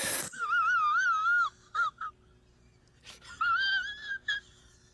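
A short rush of noise, then a high, wavering whimper from an inserted meme clip, heard twice with a pause between, the second time shorter.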